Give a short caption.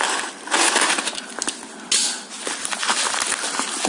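Snap-off utility knife cutting open a padded paper mailer, with the paper crinkling and rustling as it is handled and a few sharper crackles along the way.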